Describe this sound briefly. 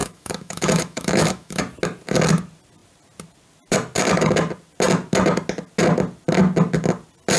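Lawo V976/18 microphone preamplifier's output crackling and spitting with a low hum, cutting in and out in irregular bursts. This is the sign of an intermittent fault that comes each time the switch shaft is touched.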